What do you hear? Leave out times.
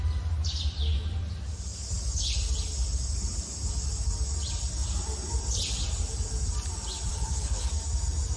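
Outdoor ambience.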